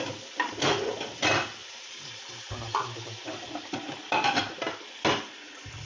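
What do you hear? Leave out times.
Freshly gutted trout being rinsed under running water.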